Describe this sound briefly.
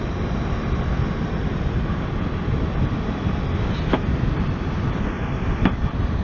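Wind rushing over a helmet-mounted microphone, with a motorcycle's engine and road noise underneath as the bike cruises steadily in fourth gear at about 40 mph.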